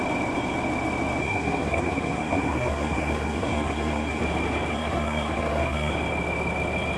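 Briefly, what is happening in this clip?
Diesel shunting locomotive, the MÁV M44 'Bobó' type, running as it rolls slowly away along the yard tracks.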